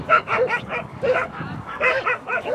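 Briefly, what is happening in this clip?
Shetland sheepdog barking excitedly in play.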